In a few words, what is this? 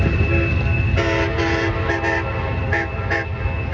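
train horn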